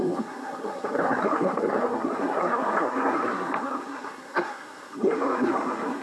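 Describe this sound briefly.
Bubbling and gurgling of a scuba diver's exhaled air bubbles rising through water and breaking the surface.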